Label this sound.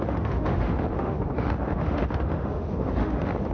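wind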